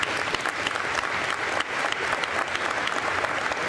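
Audience applauding: steady, dense clapping from the crowd after an award presentation.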